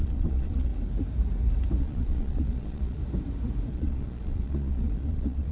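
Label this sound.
car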